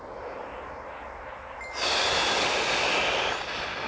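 A man smoking a cigarette: a faint drawn-in breath, then the smoke blown out in one long breathy exhale starting about halfway in and lasting about a second and a half.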